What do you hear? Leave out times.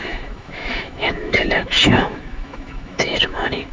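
A person whispering in short phrases with brief pauses.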